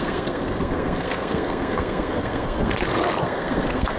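River water flowing, with a splash about three seconds in and a smaller one near the end.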